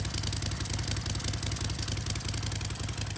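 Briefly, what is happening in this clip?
Harley-Davidson XL1200V Sportster Seventy-Two's 1200 cc air-cooled V-twin idling steadily, heard close to its chrome exhaust.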